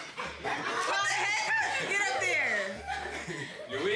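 Excited wordless yelling, squeals and laughter from several people in a playful scuffle.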